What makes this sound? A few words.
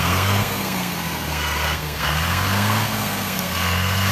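truck engine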